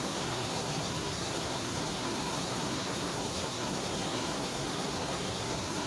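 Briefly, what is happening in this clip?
Ship's in-line main diesel engine running steadily: a loud, unbroken engine-room drone with a low hum beneath it.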